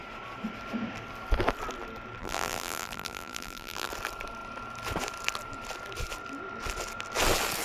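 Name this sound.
rustling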